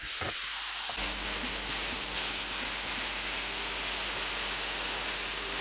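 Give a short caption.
Smash burger patties and chicken pieces sizzling on a hot steel flat-top griddle, a steady hiss.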